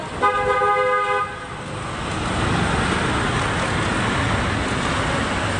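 A car horn sounds once, held for about a second, then steady motor-vehicle and traffic noise.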